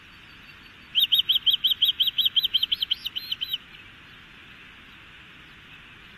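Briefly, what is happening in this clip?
Osprey calling.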